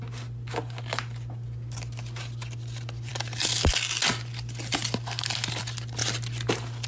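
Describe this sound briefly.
Pokémon cards and foil booster-pack wrapping handled on a table.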